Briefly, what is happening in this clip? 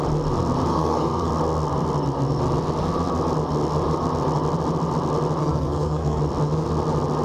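Blade 350 QX quadcopter's electric motors and propellers running in flight, a loud steady buzzing hum whose pitch rises briefly a few times as the motor speeds shift.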